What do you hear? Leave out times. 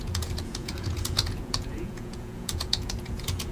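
A scattered run of light, sharp clicks and taps.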